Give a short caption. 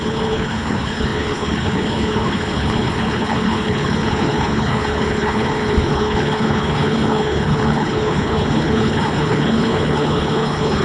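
Farm tractor's diesel engine running steadily as it hauls a loaded trailer through a rice field.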